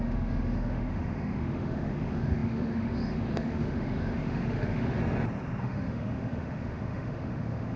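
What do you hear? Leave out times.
Steady low rumble of a motor vehicle engine running.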